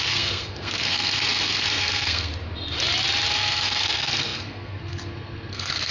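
National EZ503 cordless drill-driver's motor triggered in short runs, three and then a fourth starting near the end, each spinning up with a rising whine and then holding a steady pitch. During the last run a rapid ticking joins in, typical of its mechanical slip clutch slipping.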